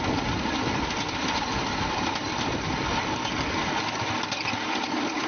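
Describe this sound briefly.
Small-gauge railroad train running along the track: a steady rumble and rattle of the locomotive and its wheels on the rails.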